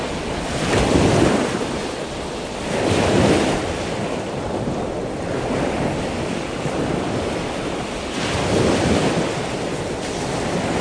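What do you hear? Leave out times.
Ocean surf: waves washing in and breaking.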